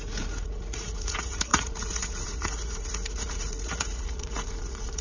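Plastic bubble wrap crinkling and crackling as it is handled and pulled open by hand, with scattered sharp clicks.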